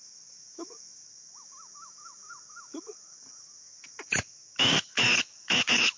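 Black francolin calling: four loud, rough notes in two quick pairs about five seconds in, over a steady high insect drone and faint chirps of other birds.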